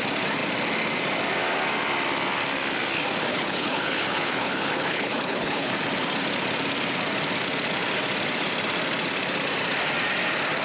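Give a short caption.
A crowd of small two-stroke moped engines idling and running together: a loud, steady, continuous engine din.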